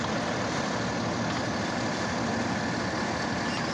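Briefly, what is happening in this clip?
Heil automated side-loader garbage truck running steadily, with a faint steady whine, as its arm lifts and empties wheeled trash carts. Short high squeaks come and go several times.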